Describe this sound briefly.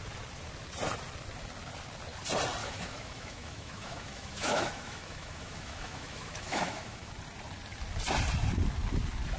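A conical bamboo plunge-basket fish trap is slapped down into shallow river water over and over.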